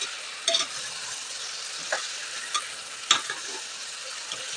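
Chopped tomatoes and onions sizzling in oil in a pressure cooker while a metal spoon stirs them, scraping and knocking against the pot a few times over a steady sizzle.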